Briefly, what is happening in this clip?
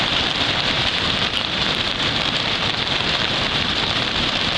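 Rain falling steadily, an even, unbroken hiss with no let-up.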